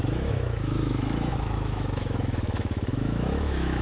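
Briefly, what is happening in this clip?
KTM 350 enduro motorcycle's single-cylinder four-stroke engine running continuously while being ridden, its note rising and falling with the throttle.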